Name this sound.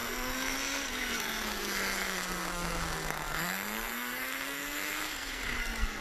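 nitro RC engine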